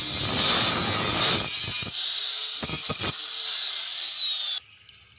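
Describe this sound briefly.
Electric angle grinder with a cutting disc cutting through the sheet-metal body panel of a combine harvester.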